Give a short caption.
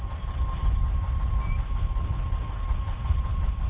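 MÁV M47-class (478 227) diesel locomotive engine.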